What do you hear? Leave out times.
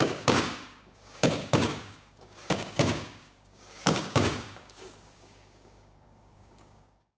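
Boxing gloves smacking into hand-held focus mitts.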